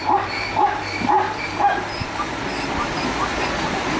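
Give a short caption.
Plains zebras barking their yelping contact calls over the steady rush of the river.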